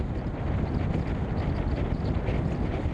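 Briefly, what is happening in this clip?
Wind buffeting the microphone of a camera mounted on the outside of a moving Lincoln Mark VIII, a loud steady rush with the car's road noise beneath.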